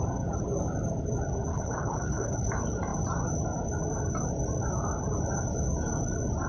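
Steady high-pitched insect trill over a constant low rumbling noise.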